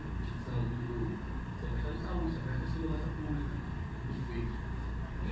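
Indistinct speech over a steady low hum.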